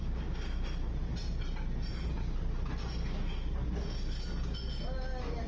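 Commercial kitchen line at work: a steady loud roar of the exhaust hood and gas burners, with sauté pans and metal utensils clattering, clinking and scraping, giving short high-pitched metallic squeals.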